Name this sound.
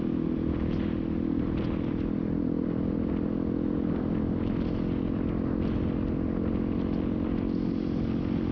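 motorcycle engine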